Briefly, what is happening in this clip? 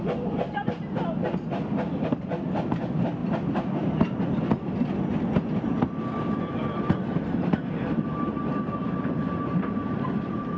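Narrow-gauge steam train pulling out and rolling past close by: a fast, even clicking over a steady rumble of wheels on rail.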